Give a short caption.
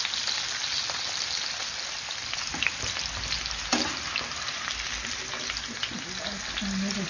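Carrot slices sizzling as they shallow-fry in hot oil in a pan.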